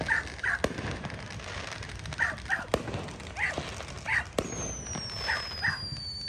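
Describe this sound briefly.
A dog barking repeatedly, mostly two barks at a time, over consumer fireworks going off with sharp bangs and crackle.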